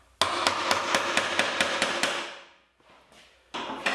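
Rapid hammer blows, about seven a second, driving a steel hoop up a wine barrel's staves to work the last hoop loose. One run of blows lasts about two seconds, then after a pause a second run starts near the end.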